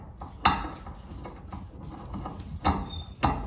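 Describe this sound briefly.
A small metal tool scraping and clicking against the pins of the miner's six-pin power connector. The short, irregular clicks and scrapes come from cleaning the pins to expose bare metal for good contact.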